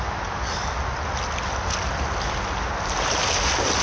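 Shallow river water running and rippling, with wind rumbling on the microphone. About three seconds in, water splashing grows louder and brighter as a bather moves in the stream.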